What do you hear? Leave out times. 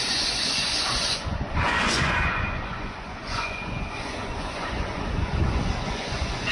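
KIRA KN40Vb vertical machining center milling an axle flange under flood coolant.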